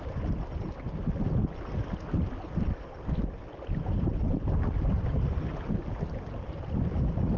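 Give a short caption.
Wind buffeting the camera microphone in uneven gusts, a loud low rumble that swells and drops.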